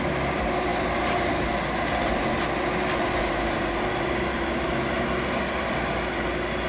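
DB class 111 electric locomotive hauling a rake of regional coaches along the platform: a steady hum of the locomotive with wheel and rolling noise, and a few sharp clicks in the first three seconds.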